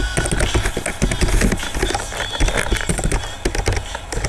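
Computer keyboard typing: quick, irregular key clicks in short bursts.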